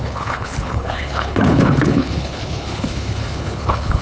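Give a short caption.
Footsteps on dry dirt ground, with scattered light knocks and clicks.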